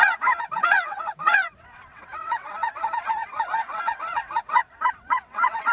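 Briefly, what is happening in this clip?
A large flock of lesser Canada geese calling overhead: a dense, loud chorus of overlapping high yelps and honks, with a few brief breaks.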